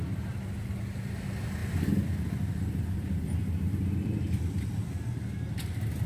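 Generator set running with a steady, loud low rumble, powering the sound system's amplifier racks.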